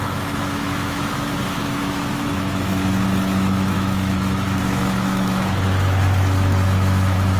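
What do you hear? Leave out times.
Gas-powered walk-behind lawn mower engine running steadily while cutting grass.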